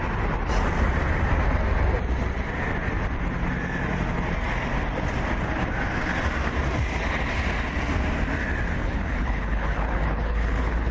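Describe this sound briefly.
Steady road-traffic noise: vehicle engines and tyres rumbling past without a break.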